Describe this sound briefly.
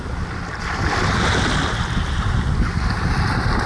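Small waves washing up on a sandy beach.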